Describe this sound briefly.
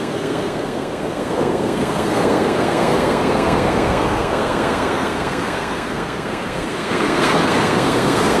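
Ocean surf breaking and washing up a sandy beach: a steady rushing wash that swells with each incoming wave, several times, and eases between them.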